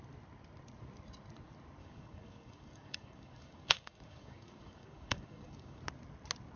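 Split-log wood fire burning: a steady low rush of flames with sharp crackles and pops from the wood, the loudest about three and a half seconds in and again near the end.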